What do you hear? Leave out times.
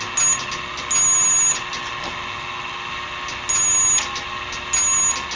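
A high-voltage lifter supply's transformer driver, running near 6.7 kHz, gives a high-pitched whine in six irregular short bursts, as if cutting in and out, over a faint steady electrical hum with a few light clicks.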